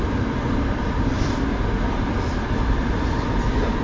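Utsunomiya Light Line low-floor tram in motion, heard from inside the car: a steady low rumble of the running gear on the rails with a fainter hiss above it.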